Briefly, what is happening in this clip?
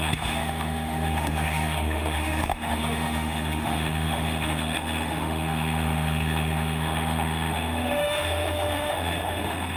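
An engine running steadily with a droning hum.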